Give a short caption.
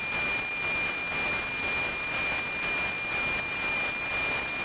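NOAA 19 weather satellite's APT image signal, received on 137.100 MHz and demodulated to audio.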